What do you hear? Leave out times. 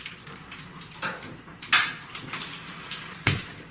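Light clicks and rustles of hands working a paper globe lampshade onto a ceiling light fixture.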